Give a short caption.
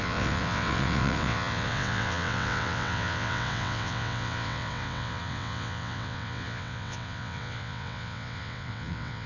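Luzhong LZ504B 50 hp diesel tractor engine running with a pulsing beat as the tractor drives off.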